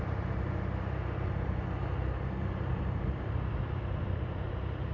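Mahindra 4540 tractor's diesel engine running steadily as the tractor drives.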